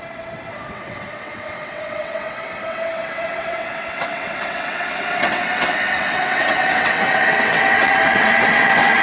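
SNCB class 18 (HLE 18) electric locomotive hauling double-deck coaches, approaching and growing steadily louder. It makes a whine of several steady tones that rise slightly in pitch, with a few wheel clicks on the rails as it draws near.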